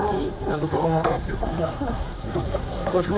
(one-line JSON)
{"title": "Imbisswagen, Markt Große Bergstraße. - Große Bergstraße/Möbelhaus Moorfleet", "date": "2009-10-31 13:00:00", "description": "Imbisswagen/Markt Große Bergstraße", "latitude": "53.55", "longitude": "9.94", "altitude": "28", "timezone": "Europe/Berlin"}